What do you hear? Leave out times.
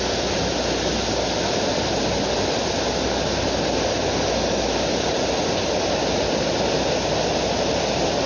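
Waterfall pouring into a pond: a steady, even rushing of water with no breaks.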